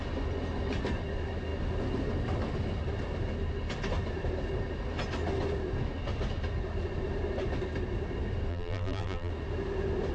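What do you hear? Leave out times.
Railroad track motorcar (speeder) running along the rails: a steady drone of engine and wheels.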